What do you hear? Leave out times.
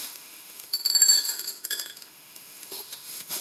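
Dry cat kibble poured onto a ceramic plate.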